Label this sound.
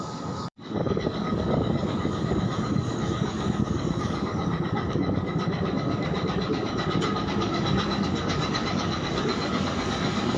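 ship engine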